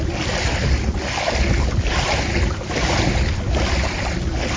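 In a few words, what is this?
kayak paddling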